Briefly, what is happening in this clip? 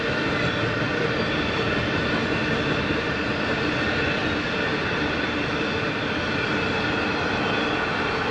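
Freight hopper wagons rolling past on the rails.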